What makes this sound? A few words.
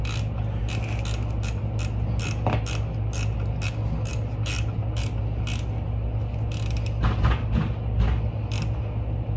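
ratchet wrench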